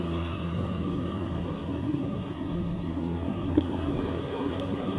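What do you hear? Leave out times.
Small electric motor on a homemade toy tractor driving a belt-driven model wheat thresher, running with a steady whir and hum.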